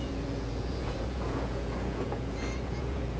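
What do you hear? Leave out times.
Kobelco SK200 hydraulic excavator's diesel engine running steadily under load, with a constant low hum and hydraulic tone. Scattered clanks and scrapes come as the bucket digs into the soil.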